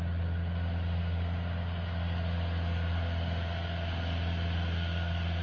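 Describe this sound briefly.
A heavy vehicle's engine running at a steady low drone, with no change in speed.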